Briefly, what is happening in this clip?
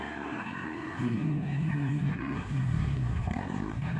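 Yamaha YZ250 two-stroke motocross bike engine revving hard as it is ridden, its pitch climbing and falling repeatedly with throttle and gear changes.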